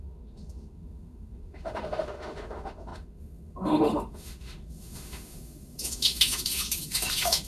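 A man gargling a mouthful of tap water, in short bursts, with a loud gurgle about three and a half seconds in and a longer run of wet, sputtering noise near the end.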